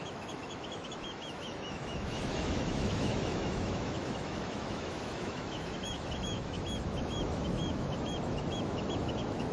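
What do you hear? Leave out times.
Waterfall rushing steadily. Over it, a small bird sings long runs of quick, high chirps in several bouts.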